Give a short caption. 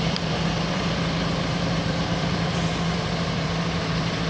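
Heavy diesel engine of a Claas Xerion 4200 tractor running steadily under load while pulling a cultivator through the field.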